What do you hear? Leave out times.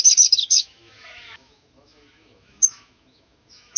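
Male olive-backed sunbird (sogok ontong) singing: four bursts of rapid, high, twittering trills, with single sharp chips between them.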